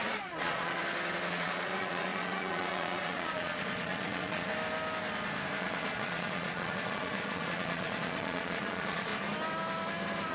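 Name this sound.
race car engine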